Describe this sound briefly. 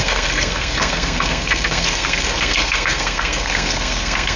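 Hot oil sizzling and crackling with frequent small pops as bacon-wrapped, boudin-stuffed biscuits fry in a pan.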